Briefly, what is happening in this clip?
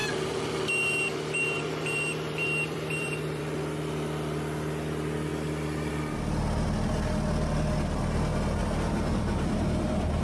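New Holland 228 skid steer's diesel engine running steadily.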